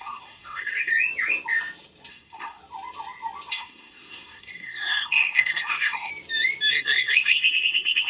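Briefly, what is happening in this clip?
Female white-rumped shama in breeding condition calling.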